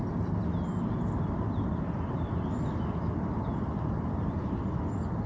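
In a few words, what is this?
ambience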